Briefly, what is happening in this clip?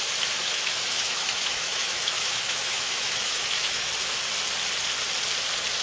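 Heavy rain pouring steadily onto leaves, lawn and a wooden deck.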